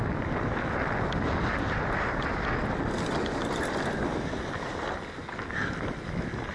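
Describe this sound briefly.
Wind buffeting the microphone of an action camera on a moving mountain bike, mixed with rattling and tyre noise from the full-suspension bike over a dirt trail.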